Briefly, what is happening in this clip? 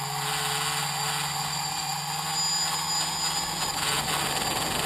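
Tricopter's electric motors and propellers humming steadily, heard from the camera on board the craft.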